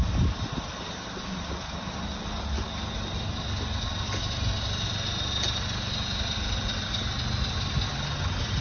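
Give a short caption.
Kia Stonic 1.0 T-GDI's three-cylinder turbo petrol engine idling quietly and steadily.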